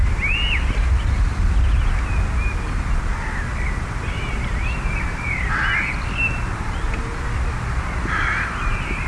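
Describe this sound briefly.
Birds calling: a run of short chirps and warbling notes throughout.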